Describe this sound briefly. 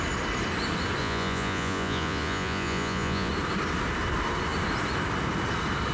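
Steady outdoor background noise with the faint sound of a distant Stadler GTW diesel railcar approaching. Over it are a faint steady high whine and a few faint bird chirps.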